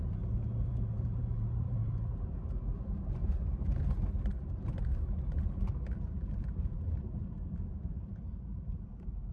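Interior noise of a 1996 Chevrolet Impala SS on the road: the low rumble of its 5.7-litre LT1 V8 and road noise. A steady low engine hum sits on top for about the first two seconds.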